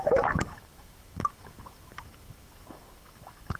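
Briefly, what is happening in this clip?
Muffled underwater sound picked up through a camera's waterproof housing during a dive: scattered sharp knocks and clicks.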